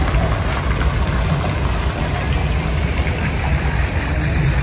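Steady rushing and splashing of a swimming pool's cascading fountains heard from across the grounds, with a low rumble underneath.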